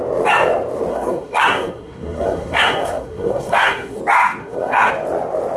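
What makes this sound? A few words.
dog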